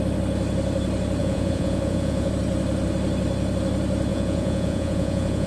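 Heavy-equipment diesel engine running steadily at idle, a constant low drone heard close up in the engine compartment.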